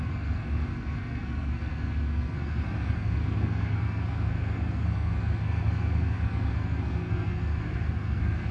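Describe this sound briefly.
Cessna 172's piston engine and propeller droning steadily as heard inside the cockpit, on approach to a runway.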